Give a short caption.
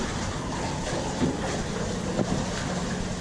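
Steady low rumble and hum of a dark-ride boat gliding through its tunnel.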